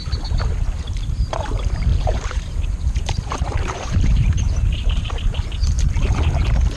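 Kayak paddle strokes: the blades dip into the water and drip, giving scattered splashes and drips over a steady low rumble.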